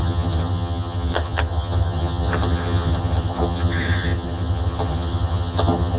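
Wood fire crackling, with a disposable diaper burning on the logs: faint crackles and a few sharp pops, the loudest two close together about a second in and another near the end, over a low steady rumble.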